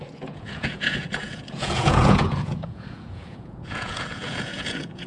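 Scraping and rubbing handling sounds as a microwave oven's door is opened, with one dull low thud about one and a half seconds in.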